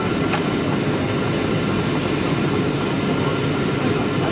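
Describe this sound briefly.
Steady cabin noise of a jet airliner on its landing approach: engine and airflow noise heard from inside the cabin, a dense even rumble with a faint steady whine above it.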